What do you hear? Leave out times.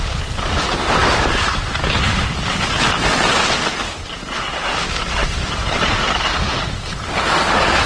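Wind buffeting the microphone during a downhill ski run.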